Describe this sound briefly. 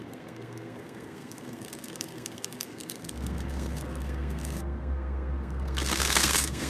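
Metallic foil wrapped over a ball of slime crinkling and crackling as fingers press and tear into it. After a short break, slime is squeezed and kneaded by hand.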